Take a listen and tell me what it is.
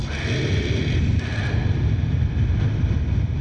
Sound effects > Human sounds and actions
shit faced - True Pain
Here is a voice sound I made using my deepest tone in my voice with a few effects, I hope you like it?
Badass, Creepy, Scary, Voiceover